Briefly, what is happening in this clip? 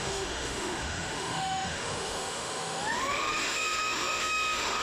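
Hoover H-Free 500 cordless stick vacuum running with its pet hair head, sucking long dog hair off a fabric chair: a steady motor whine with a rushing hiss.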